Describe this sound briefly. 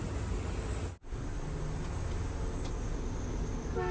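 Steady engine and road rumble of a truck driving on a wet road.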